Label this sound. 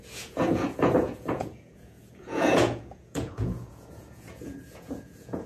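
rolling pin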